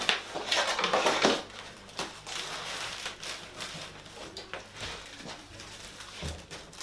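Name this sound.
packaging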